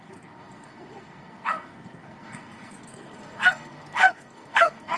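A dog barking in short, sharp, high yips: one about one and a half seconds in, then four more in quick succession over the last two seconds, the third of these the loudest.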